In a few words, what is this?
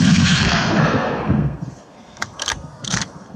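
gunshot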